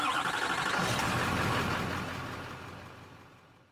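An engine starting and running, with rapid pulsing about ten times a second for the first second, then fading away steadily.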